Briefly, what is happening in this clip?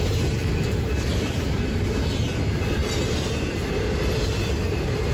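Double-stack intermodal container train rolling past at close range: a steady rumble of the well cars' wheels on the rails, with repeated clicks of the wheels over the rail joints.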